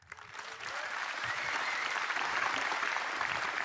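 Audience applauding: clapping that swells over the first second into steady applause.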